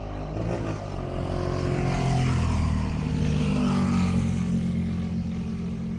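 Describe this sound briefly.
Single-cylinder motorcycles, a ported high-compression Suzuki Raider 150 Fi and a Yamaha Sniper 155 VVA, accelerating at full throttle, engine pitch climbing through the gears as they come up and pass.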